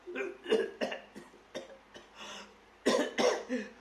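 A man's short, breathy vocal bursts, huffs and grunts without words, coming in an irregular string. The loudest cluster comes about three seconds in.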